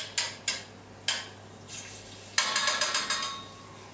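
A metal spoon clinking and scraping against a bowl and a stainless steel saucepan as chopped onion is spooned into the olive oil: a few sharp clinks, then a quick rattling run of scrapes a little past halfway.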